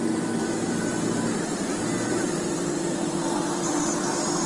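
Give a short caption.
CNC router spindle running steadily with a whine while its bit cuts grooves into a sheet panel.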